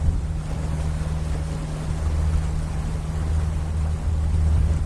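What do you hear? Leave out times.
Motorboat engine running under way while towing.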